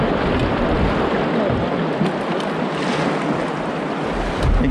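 Steady rush of river current moving around a paddled kayak, with a few faint clicks and a low bump about four and a half seconds in.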